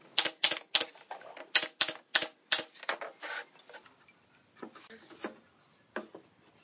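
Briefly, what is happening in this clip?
A brad nailer firing sharp shots into pine boards, mixed with knocks of the boards being handled on a wooden workbench. The clicks come in irregular clusters.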